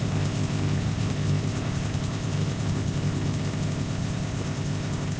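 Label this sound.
car engine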